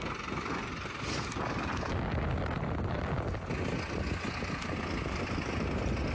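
Vehicle engine running steadily, with a heavy low rumble.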